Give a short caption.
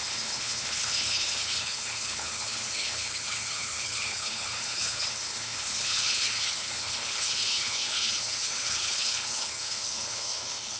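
Tools working, with scraping and rubbing and a few sharp clicks, over a steady low hum.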